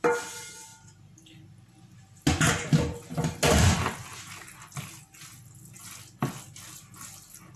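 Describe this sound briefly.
A wooden spatula knocking and scraping against a frying pan and a ceramic bowl as a cooked spinach mixture is emptied from the pan.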